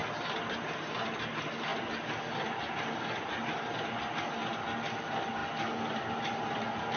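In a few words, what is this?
printing press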